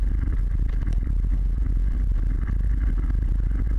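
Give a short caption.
Loud, steady rumble with rattling and clatter as a camera rides along a rough dirt forest track.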